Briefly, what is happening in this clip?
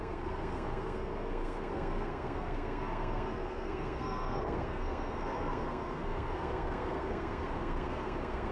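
JR Central 373 series electric train heard from inside motor car KuMoHa 373-13 while running: a steady rumble of wheels on the rails, with a motor whine that climbs slowly in pitch.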